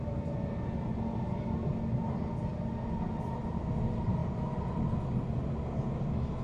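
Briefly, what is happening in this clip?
Kawasaki Heavy Industries C151 metro train (GTO-VVVF variant) running at speed, heard from inside the car: a steady rumble from the wheels and running gear, with a steady high tone from the traction motors on top of it.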